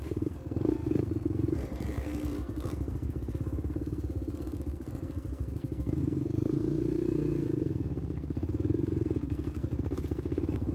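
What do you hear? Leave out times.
Yamaha Serow 225 trail bike's single-cylinder four-stroke engine heard from on board, revving up and easing off again and again while riding up a rough dirt trail.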